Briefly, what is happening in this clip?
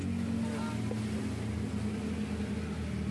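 A steady low mechanical hum, as from a running motor, at an even level.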